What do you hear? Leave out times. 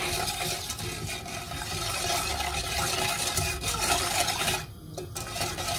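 Wire balloon whisk stirring milk with sugar in a stainless steel pot, a continuous swishing of liquid.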